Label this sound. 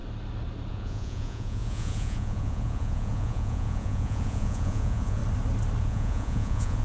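traffic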